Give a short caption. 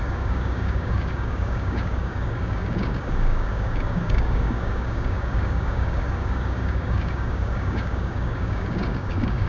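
Steady low rumble of a car being driven, engine and tyre noise heard from inside the cabin.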